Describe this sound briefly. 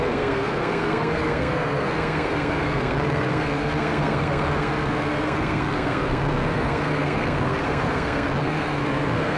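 Akaso X5C quadcopter's small electric motors and propellers running in flight, heard up close from the drone itself: a loud, constant buzz with a whine that wavers up and down in pitch as the throttle changes.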